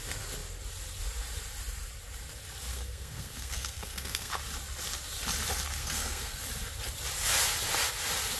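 Dry cut rice stalks rustling and crackling as they are gathered and bundled by hand, louder about eight seconds in, over a low rumble.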